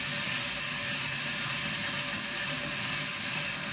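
Tupperware Fusion Master spiralizer being hand-cranked through a raw potato, the blade cutting spirals with a steady, even scraping.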